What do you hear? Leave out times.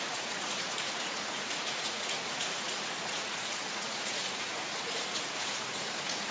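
Steady rain falling, dense with many small drop impacts on a wet hard surface, even and unbroken throughout.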